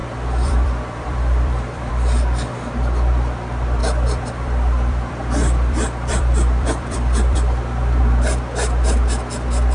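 Pencil scratching on sketchbook paper in runs of short, quick strokes, busiest in the second half, over a faint low, pulsing hum.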